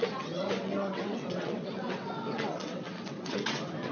Children on Plaza Nafarroa, Deba, Espana, iPhone 5S